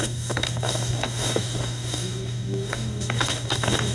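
A sheet of paper being folded and creased by hand: scattered soft crinkles and taps, a cluster of them about three and a half seconds in, over a low steady hum.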